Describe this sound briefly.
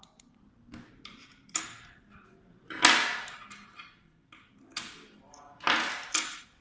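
Irregular clicks, snaps and scrapes of a Geekvape Aegis box mod being taken apart by hand: a small tool prying at the casing and the front panel, and parts handled and set down on a table.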